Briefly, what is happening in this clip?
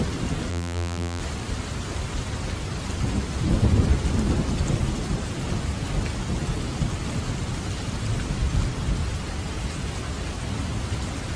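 Heavy rain falling steadily, with thunder.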